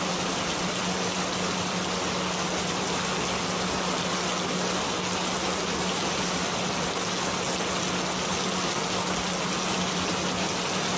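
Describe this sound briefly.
Steady rain, an even patter of drops with no change in strength. Underneath it runs a constant low tone, a sustained frequency tone mixed in for headphone listening.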